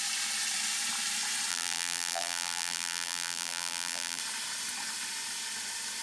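Water poured onto hot ghee and fried onions, sizzling and hissing steadily in a covered aluminium pot and slowly dying down. A small clink about two seconds in.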